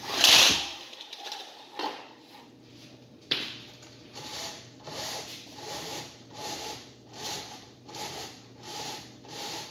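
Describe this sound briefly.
Blackout roller shade being lowered by hand-over-hand pulls on its side control chain.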